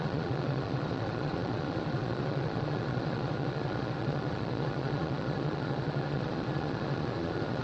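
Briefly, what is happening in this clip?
Diesel locomotive idling steadily at a standstill, its engine and cooling fans giving a constant drone.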